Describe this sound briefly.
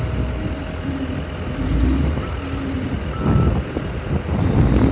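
Diesel engine and hydraulics of an excavator-based hirail coal leveler running steadily, with its load swelling now and then as the comb rakes coal in the wagons.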